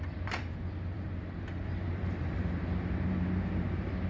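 Steady low hum of machine-shop machinery running, with a single sharp metal clink about half a second in as the connecting rod is handled in the machine's fixture.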